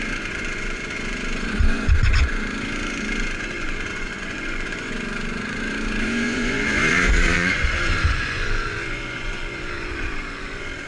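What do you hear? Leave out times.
Dirt bike engine being ridden, revving up and easing off again and again as the throttle is worked.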